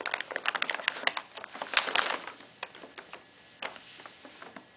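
Brown paper bag crinkling and rustling as a cat shifts about inside it: a dense run of crackles for the first two and a half seconds, then scattered rustles.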